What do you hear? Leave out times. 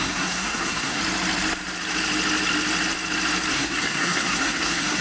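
Kawasaki 750RS (Z2) air-cooled inline-four running through a period Yoshimura muffler.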